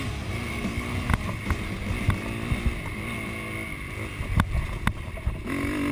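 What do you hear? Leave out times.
Dirt bike engine running under load, its pitch rising and falling with the throttle, heard from an onboard camera with wind rushing over the microphone. A few sharp knocks cut through as the bike rides over the rough track.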